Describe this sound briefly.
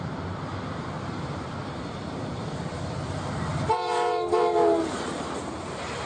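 A CSX freight train of empty rock hopper cars rumbling and clacking past on jointed track.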